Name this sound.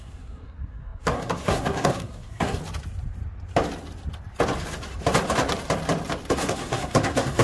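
rain gutter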